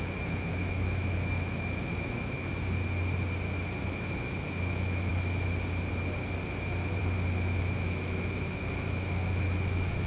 Soundscapes > Nature
250729 2927 PH Breezy night in a calm Filipino suburban area
Breezy night atmosphere in a calm Filipino suburban area. (take 2) I made this recording at about 1:40AM, from the terrace of a house located at Santa Monica Heights, which is a costal residential area near Calapan city (oriental Mindoro, Philippines). One can hear the atmosphere of this place during a warm breezy night, with light wind in the leaves and plants, crickets and insects chirping, and in the distance, some human voices, machineries, cows mowing, dog barking, and more. Recorded in July 2025 with an Olympus LS-P4 and a Rode Stereo videomic X (SVMX). Fade in/out applied in Audacity.
ambience, atmosphere, barking, breeze, Calapan-city, calm, chirp, chirping, chirrup, cow, cows, crickets, distant, dog, dogs, field-recording, insects, mowing, night, Philippines, soundscape, suburban, voices